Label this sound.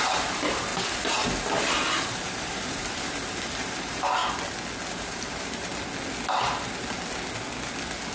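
frying pan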